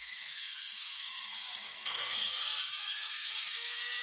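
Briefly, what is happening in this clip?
Angle grinder with a cutting disc sawing through wood: the motor whine sags and recovers as the disc bites, with a louder rasp during each of two cuts.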